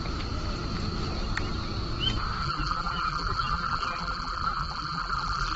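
Steady summer insect chorus from the shoreline trees: two even, unbroken drones at different pitches, the lower one growing louder about two and a half seconds in. A few faint clicks from handling the fishing lure and line are heard over it.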